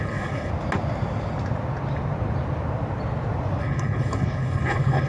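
Handling of a plastic scotch-lock wire connector being fitted onto a car's turn-signal wire: one sharp click about half a second in and a few faint clicks near the end, over a steady low rumble.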